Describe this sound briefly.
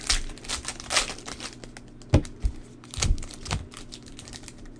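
Trading-card pack wrapper crinkling and tearing in irregular crackles as hands open the pack and handle the cards, with a few dull bumps among them.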